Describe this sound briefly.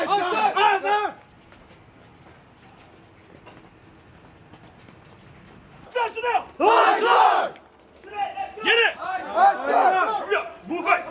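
Shouting voices.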